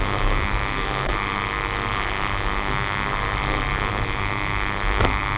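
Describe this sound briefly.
Steady electrical hum with many tones at once, mains hum picked up by the recording chain, with a few faint clicks.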